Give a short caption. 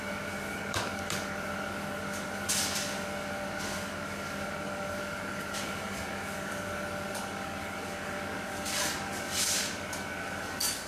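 Steady hum of bakery kitchen machinery, with a few tones held throughout, and now and then a sharp click or knock as a spatula, plastic tubs and a scale are handled on a stainless steel worktable.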